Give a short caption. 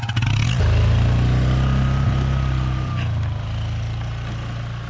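2007 Yamaha Kodiak ATV's engine running under load as it pushes deep snow with a Warn plow blade, its pitch rising and falling as it is worked.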